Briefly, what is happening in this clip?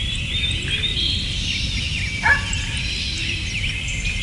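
Birds chirping: many short rising and falling chirps overlap.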